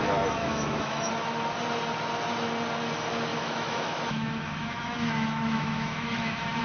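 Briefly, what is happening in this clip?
Large diesel farm machines running steadily in the field, a tractor and a Claas Jaguar self-propelled forage harvester, with a held engine hum.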